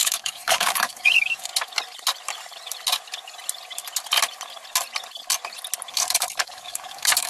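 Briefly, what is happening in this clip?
Many small clicks, taps and rubbing sounds from glass perfume bottles and a glass shelf being picked up, wiped with a cloth and set back down by gloved hands.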